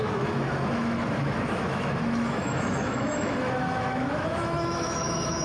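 Traffic ambience: a steady drone of road noise with engine tones that shift up and down in pitch.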